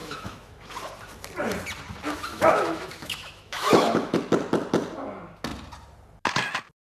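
Two grapplers struggling on a foam mat: strained grunts and heavy breaths mixed with the scuffle of bodies, irregular and loudest in the middle. It cuts off suddenly near the end.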